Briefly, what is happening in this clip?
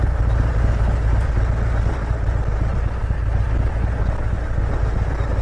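Harley-Davidson touring motorcycle riding on a gravel road, heard through a helmet-mounted mic: a loud, steady low rumble of engine and wind, with road noise from the tyres on the dirt.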